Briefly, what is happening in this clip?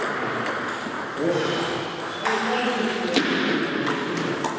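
Table tennis ball clicking against paddles and the table in repeated rallies, with people talking in the background.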